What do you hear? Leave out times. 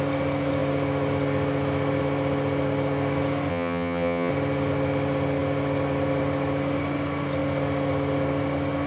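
Metal lathe running while a large drill in the tailstock bores out a metal workpiece under flood coolant, giving a steady machine hum with several fixed tones.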